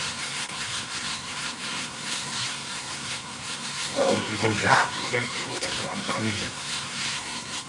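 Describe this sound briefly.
Chow mein noodles sizzling in a non-stick wok over a gas flame while the wok is tossed, the sizzle fading slowly.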